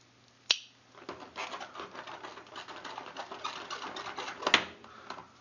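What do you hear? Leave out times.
Handling noise inside an open computer case as a stubborn part is worked loose: a few sharp clicks.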